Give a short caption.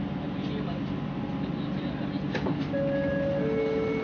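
Bombardier Innovia ART 200 metro train's linear-motor drive humming steadily as it slows into a station.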